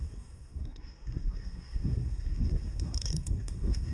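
Spinning reel being cranked against a fighting fish, with a quick run of sharp clicks about three seconds in, over a low rumble.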